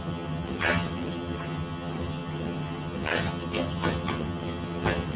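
A few sharp knocks and clicks: one about a second in, a quick run of several about halfway through, and one more near the end, over a steady low hum.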